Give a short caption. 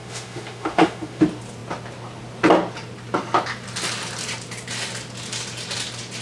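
Packaging being handled as the telescope's finder scope is unpacked: a few knocks.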